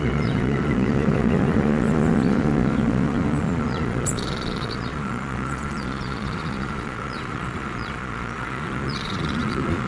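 Small songbirds chirping with short, sharp calls and a brief trill, over a faint low rumble in the distance.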